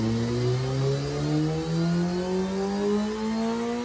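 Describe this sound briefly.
Kawasaki ZX-14R inline-four engine, breathing through a Two Brothers slip-on exhaust, making a wide-open-throttle pull on a chassis dyno. Its pitch climbs steadily as the revs build.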